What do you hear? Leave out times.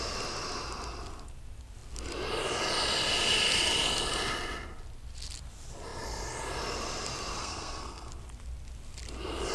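A man breathing slowly and deeply during cat-cow yoga movements.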